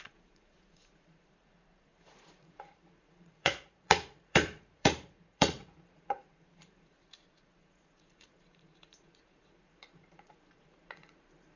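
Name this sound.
mallet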